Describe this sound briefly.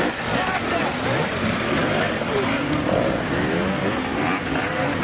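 Several enduro dirt bike engines revving, their pitch rising and falling with the throttle as the bikes pick through a rock section.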